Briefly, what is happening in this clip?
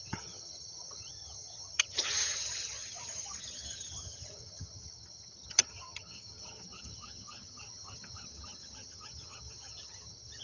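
A steady high-pitched insect chorus.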